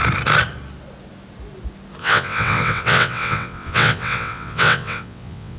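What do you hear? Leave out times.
French bulldog growling and snorting.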